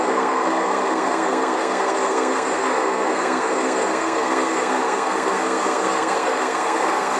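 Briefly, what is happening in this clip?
Aircraft engines running loud and steady, with a hum of several steady tones over a broad rush of noise.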